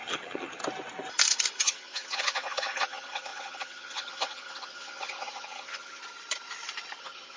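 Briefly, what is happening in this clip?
Steel parts of a lathe radius-cutter fixture being handled on a bench: scattered light clicks and taps, with two sharper knocks later on.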